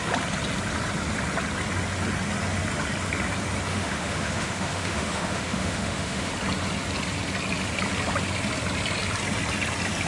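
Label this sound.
pool water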